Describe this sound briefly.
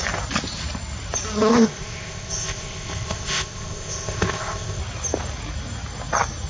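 Steady high-pitched insect chorus.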